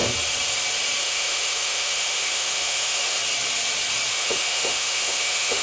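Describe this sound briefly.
Kitchen tap running steadily into a pot, filling it with water, with a few light knocks from the pot.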